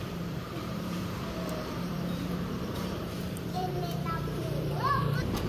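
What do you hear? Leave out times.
Indistinct talk from several people at a shared meal over a steady low hum.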